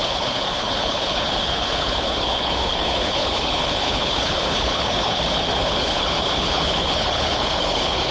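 Jet engine noise from an Airbus A320-214 with CFM56 engines rolling out on the runway just after landing: a steady, even rushing sound.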